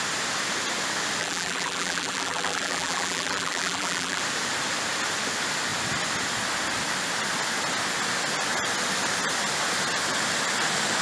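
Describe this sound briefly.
Muddy rainwater torrent rushing and cascading over rocks.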